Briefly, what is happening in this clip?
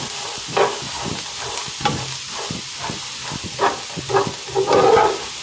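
Spatula stirring and scraping boiled, dehulled soybeans around a non-stick frying pan in irregular strokes, with a sizzle as the moisture cooks off: the beans are being dried on the heat before the tempeh starter goes in.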